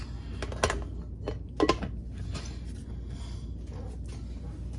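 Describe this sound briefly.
A metal spoon clinking against a glass bowl and a ceramic bowl while sliced strawberries are spooned out: a scattering of short, separate clinks.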